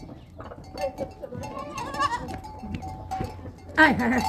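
Sheep bleating: a wavering bleat about one and a half seconds in, then a louder call near the end.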